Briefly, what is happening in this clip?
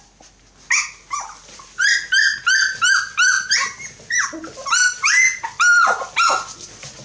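Young bearded collie puppies yipping and whining in short, high-pitched calls that come in bursts with quiet gaps between them.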